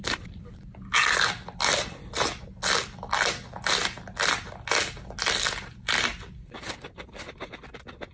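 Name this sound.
chewing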